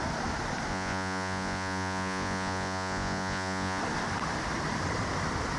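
Steady hiss of light rain falling on the lake surface around a canoe, with a few faint ticks of single drops.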